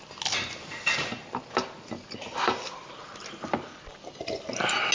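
Sounds of people eating by hand: chewing and mouth smacks with scattered sharp clicks of plates, the loudest about five seconds in.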